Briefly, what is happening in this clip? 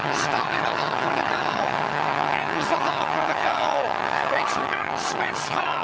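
Football stadium crowd roaring and cheering a home goal, with many individual shouts and whoops rising out of the roar.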